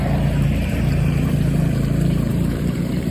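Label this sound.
vehicle engine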